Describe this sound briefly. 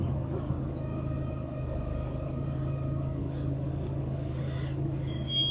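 Inside a car's cabin: the car's engine and road noise as a steady low hum while it creeps forward in slow traffic.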